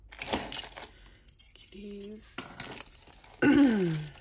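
Costume jewellery clinking and jangling as metal bangles, chains and beads are rummaged through and lifted from a pile, with a sharp clatter about half a second in.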